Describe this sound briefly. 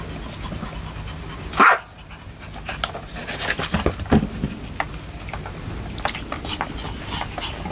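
Chihuahua panting, with a few short barks scattered through.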